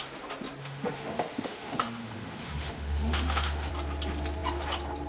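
Light knocks, clicks and rustles of books being handled at a bookshelf, with a low steady hum coming in about halfway through. A wavering voice starts right at the end.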